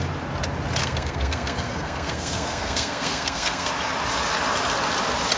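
Steady road noise inside a moving car's cabin, with light crinkling of a paper food bag. A low hum drops away about half a second in.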